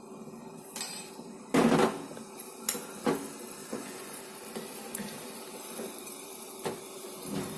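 Steel spoon stirring sugar syrup in a steel pot, clinking and scraping against the pot. There is a loud clatter about one and a half seconds in, followed by a few lighter clinks.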